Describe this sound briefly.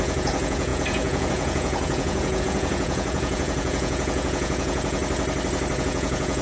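An engine idling steadily.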